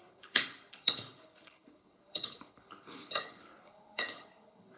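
Metal spoon and fork clinking against dishes while eating: a string of about eight sharp clinks with short ringing.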